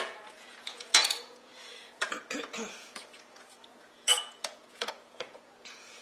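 Bread-machine baking pan and its metal wire handle being handled and set into the bread machine: a run of sharp clicks and metal clanks, the loudest a brief ringing clink about four seconds in.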